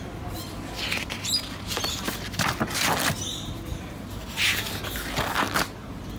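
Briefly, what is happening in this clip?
Paper pages of a spiral-bound sketchbook being handled and turned by hand.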